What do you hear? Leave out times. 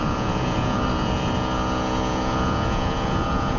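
Small 49cc motorized-bicycle engine running under the rider, heard from on the bike.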